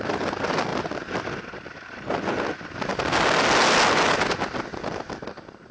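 Loud airflow buffeting the microphone of a paraglider pilot's camera in steep, banked flight, a gusty rush that peaks about three to four seconds in and eases off near the end.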